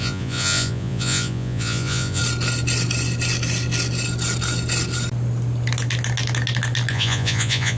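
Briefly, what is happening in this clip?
A wire brush scrubbing back and forth over a metal exhaust pipe to clean its surface, with a faint metallic ring.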